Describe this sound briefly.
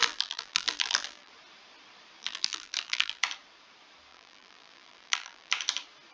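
Computer keyboard typing: several bursts of rapid keystrokes separated by short pauses, as a password and shell commands are entered.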